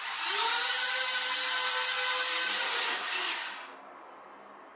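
Small electric gear motors of a DIY Bluetooth-controlled RC car driving, a whine that rises in pitch as they spin up, holds steady for about three seconds, dips once and stops about four seconds in.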